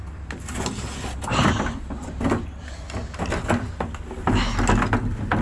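Irregular knocks, clatters and scrapes of a hard plastic wheelie-bin lid being picked up and handled. A low rumble comes in about four and a half seconds in.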